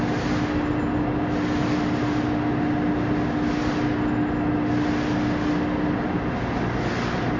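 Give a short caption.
Running machinery in a tanker ship's pump room.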